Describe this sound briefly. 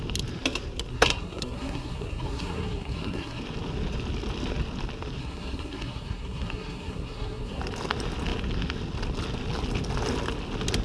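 Riding an Ibis Ripley mountain bike fast down dirt singletrack: wind buffeting the camera's microphone as a steady low rush.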